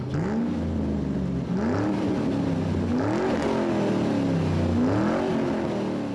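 An engine revving in about five repeated blips, its pitch rising and falling each time over a steady low hum, fading out near the end.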